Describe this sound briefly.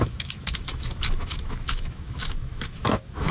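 Hand ratchet wrench tightening a nut: scattered metal clinks and knocks of the tool and socket.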